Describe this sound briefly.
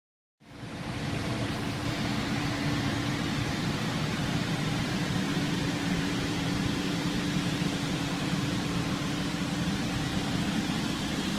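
Comadis C170T automatic tube filling machine running.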